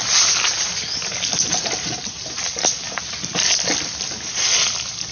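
Dry leaves rustling and crackling, with scattered light clicks, as baby macaques scramble about and handle leaves on the ground. No clear calls.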